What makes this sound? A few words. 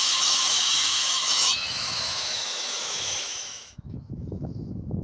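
angle grinder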